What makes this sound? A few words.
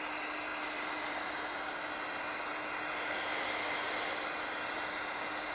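hair dryer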